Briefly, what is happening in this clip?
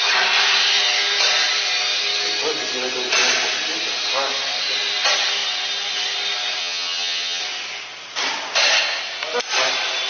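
Small electric motor and propeller of a micro RC foam plane buzzing steadily in flight, with several sharp knocks at irregular intervals.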